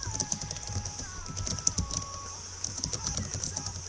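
Typing on a laptop keyboard: quick, irregular key clicks.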